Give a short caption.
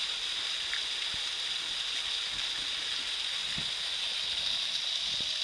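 Small waterfall spilling down a rock face and splashing onto the stones below.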